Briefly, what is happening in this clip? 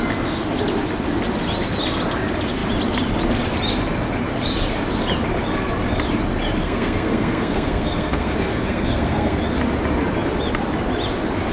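Many small birds chirping in quick, short, high calls that come thick and fast, over a steady low background rumble.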